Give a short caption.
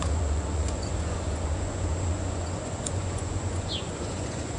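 Backyard ambience.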